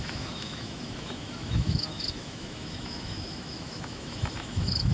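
Insects chirping steadily in a high, pulsing trill, with two low rustling bumps, about two seconds in and near the end.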